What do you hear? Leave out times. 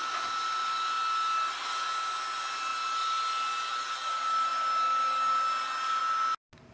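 Electric heat gun blowing steadily while softening old paint for stripping.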